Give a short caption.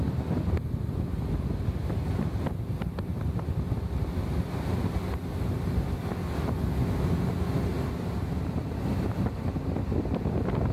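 Speedboat under way: a steady engine drone mixed with water rushing past the hull and wind buffeting the microphone.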